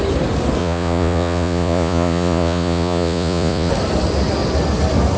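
Steady background noise of an exhibition hall: a constant low rumble and murmur with faint voices in the crowd.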